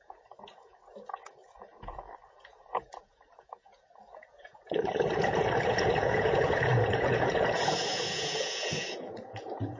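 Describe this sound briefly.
A scuba diver's exhaled bubbles rushing out of the regulator.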